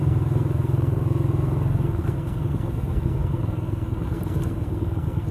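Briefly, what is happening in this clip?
Motorcycle engine running steadily as the bike is ridden.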